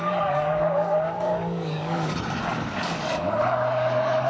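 Nissan Skyline R32 drift car sliding sideways with its engine held high and its tyres squealing. The revs dip about two seconds in, then hold steady at a lower note while the squeal carries on.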